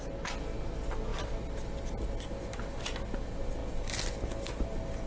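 Tarot cards being handled and shuffled: several short, separate crackles and slaps of card stock, the longest about four seconds in, over a faint steady hum.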